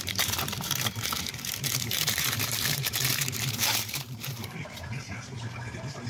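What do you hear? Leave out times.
Loose steel wheel-bearing parts (ball cages, races and bearing shells) knocked together and set down on a rubber mat, giving a few sharp metallic clinks.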